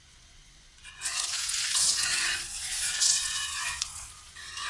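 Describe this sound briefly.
Flatbread dough cooking on a hot iron tawa: several separate bursts of sizzling and rubbing as the bread is handled on the griddle, with quiet stretches between.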